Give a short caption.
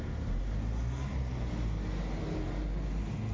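JAC box truck's diesel engine heard from inside the cab, running as it drives through a turn.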